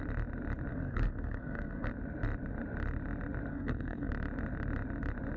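Steady wind and road noise while riding, rushing over the microphone, with frequent short sharp clicks and knocks from rattling or bumps.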